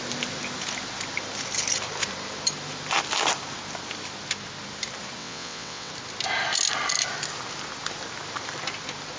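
Scattered metallic clicks and clinks of hand tools and brake parts being handled, with a couple of louder knocks about three seconds in and a quick cluster of clinks around seven to eight seconds. A faint steady low hum sits underneath.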